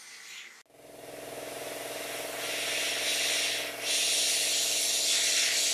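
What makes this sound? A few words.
airbrush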